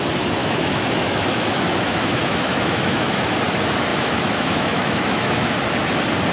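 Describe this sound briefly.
Water pouring over a low river weir: a steady, even rush of falling water.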